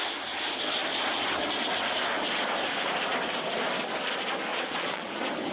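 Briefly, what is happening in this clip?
AIDC T-5 Brave Eagle jet trainer's twin F124 turbofan engines on a low landing approach.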